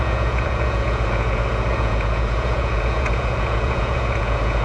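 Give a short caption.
Pipistrel Virus light aircraft's piston engine and propeller running steadily in flight, a constant low drone.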